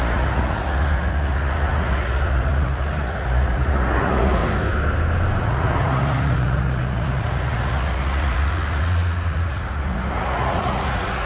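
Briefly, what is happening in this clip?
Road traffic passing on a multi-lane road.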